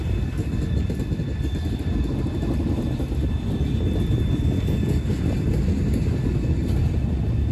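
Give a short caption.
Loaded coal hopper cars rolling past close by: a steady rumble and clatter of steel wheels on rail.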